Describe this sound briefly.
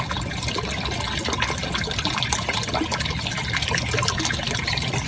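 Steady trickling and splashing of water from a pump outlet bubbling at the surface of a small fish pond.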